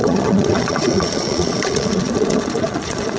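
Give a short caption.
Underwater water noise.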